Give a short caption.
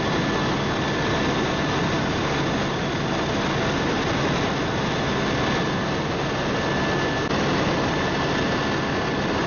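Tour helicopter in flight heard from inside the cabin: its turbine engine and rotor make a loud, steady noise with a constant high whine over a low hum.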